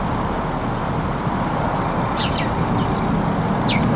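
Outdoor ambience: a steady low rumble with a few short, high chirps from birds that fall in pitch, three in quick succession about two and a half seconds in and one more near the end.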